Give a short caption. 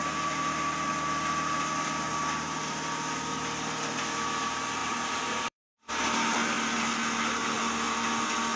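Electric maize grinding mill driven by a 10 HP motor, running steadily while grinding maize into meal: a dense, even rush with a steady whine on top.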